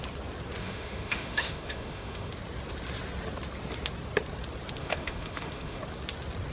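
Wood fire burning in a folding fire pit and a small wood stove, the firewood crackling with scattered pops. A few sharper pops come about one and a half seconds in and about four seconds in.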